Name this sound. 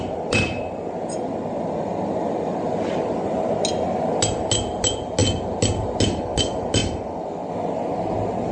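hammer and anvil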